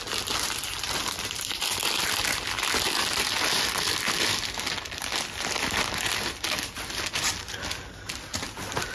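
Plastic garment polybags crinkling and rustling as they are pulled open, with irregular crackles that are busiest about one and a half to four and a half seconds in.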